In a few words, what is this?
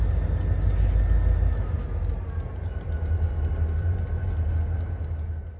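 diesel locomotive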